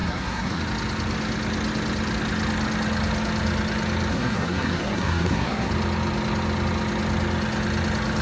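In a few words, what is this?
truck engine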